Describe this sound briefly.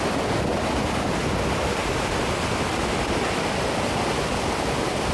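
Sea surf breaking and washing up a sandy beach, a steady rushing wash of noise.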